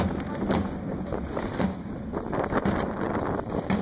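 Outdoor flag-throwing display: big cloth flags swishing past the microphone over a steady rumble with wind on the microphone, and a few sharp cracks.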